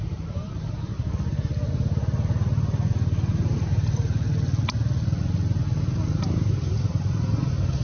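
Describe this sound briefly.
Road traffic.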